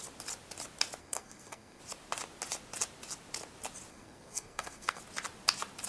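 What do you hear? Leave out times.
A deck of tarot cards being hand-shuffled: a faint, irregular run of soft card clicks and flicks.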